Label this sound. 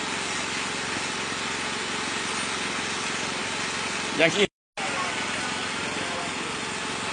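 background noise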